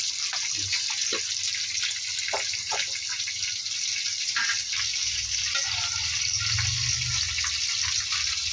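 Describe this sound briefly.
Steady high hiss.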